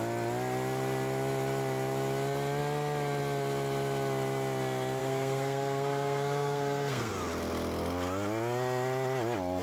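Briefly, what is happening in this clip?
A power tool's motor running at high speed.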